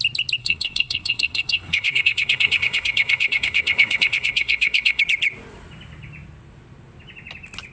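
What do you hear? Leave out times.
Black-winged starling singing: a string of varied whistled notes and chattering clicks.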